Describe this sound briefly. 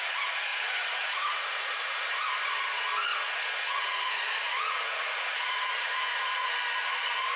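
Steady machine hiss with a faint wavering whine, from the SLJ900/32 bridge-erecting machine travelling forward while carrying a box girder.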